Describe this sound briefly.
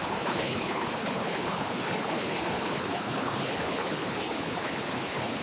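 Floodwater rushing through a river dam's open gates and churning in the tailwater below.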